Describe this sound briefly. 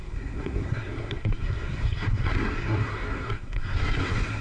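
Wind buffeting a GoPro's microphone with a low rumble while a snowboard runs downhill, its edge scraping and hissing over packed snow in swells.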